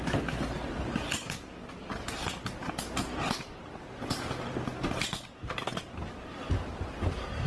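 Footsteps going down indoor stairs, heard as a string of irregular knocks and sharp clicks, one to three a second, along with knocks from the handheld camera.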